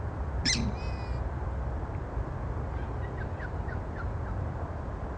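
Purple swamphen giving one loud call about half a second in, followed by a few faint short chirps, over steady low background noise.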